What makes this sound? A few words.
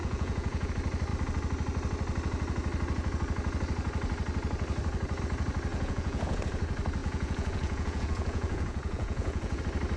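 wind noise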